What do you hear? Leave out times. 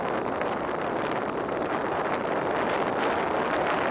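Steady rush of wind over the microphone of a camera on an aircraft in flight: an even roar with no distinct engine tone.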